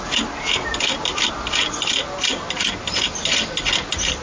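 Drawbar nut being done up by hand at the back of a Myford ML7 lathe's headstock spindle, with a light, fairly even clicking about three to four times a second.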